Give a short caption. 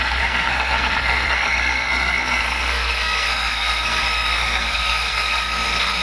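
A motor-driven abrasive grinding wheel grinding the inside of a steel bearing race. The sound is a steady grinding hiss with a constant high whine.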